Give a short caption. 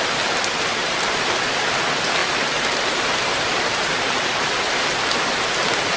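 Steady rain falling on a garden koi pond, an even hiss with a few sharp ticks of single drops landing close by.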